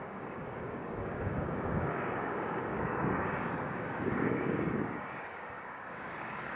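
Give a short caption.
Boeing 787 airliner on final approach passing low overhead, its jet engines growing louder as it nears. As it goes over, the engine whine falls steadily in pitch.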